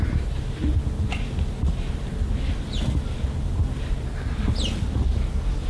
Bastion, Helsinki, Финляндия - 2 sparrows on feeder, a dove and a titmouse
feeder on the bastion wall tea ceremony